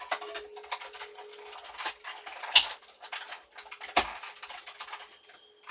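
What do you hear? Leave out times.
Irregular off-camera clattering: a string of sharp clicks, knocks and rattles of objects being handled, with a faint steady hum underneath.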